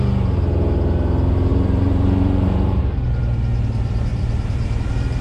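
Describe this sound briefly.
Vortec engine of a custom Jeep-bodied truck on a 3500 chassis, heard from inside the cab while driving.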